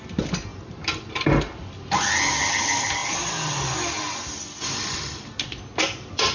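KitchenAid Artisan tilt-head stand mixer: a heavy knock as the head comes down onto the bowl, then the motor and wire whisk run for about two and a half seconds, giving the thick cream-cheese filling a final whisk, and stop. Clicks and knocks follow as the mixer head and glass bowl are handled.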